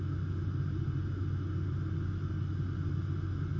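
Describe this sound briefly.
Cessna 208 Caravan's single Pratt & Whitney PT6A turboprop engine and propeller, heard inside the cockpit as a steady low drone with fainter steady higher tones above it.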